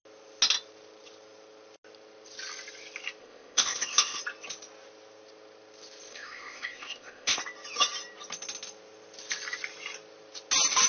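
A metal spoon clinks against a ceramic cup as raw rice is tipped in. Then water is poured into the ceramic cups in a series of splashing pours, over a steady low hum.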